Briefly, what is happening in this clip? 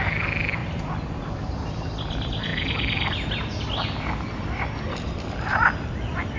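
Many short croaking animal calls, frog-like, following one another irregularly over a steady low drone.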